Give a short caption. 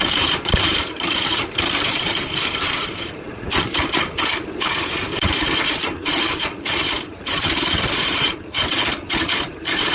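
Burt wood lathe spinning a wood-and-resin blank while a turning gouge cuts it: a steady motor hum under a hissing, scraping cutting noise.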